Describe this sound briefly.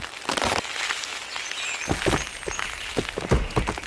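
A series of sharp cracks and crackles.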